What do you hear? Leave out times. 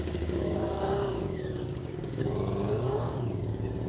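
Carbureted motorcycle engine being ridden at low speed, revving up and back down again and again.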